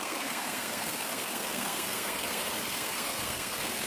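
Rushing stream water, a steady, unbroken hiss.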